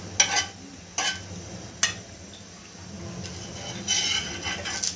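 A few sharp clicks of a metal spoon on an iron dosa tawa as oil is spread over the hot pan, with a soft hiss about four seconds in.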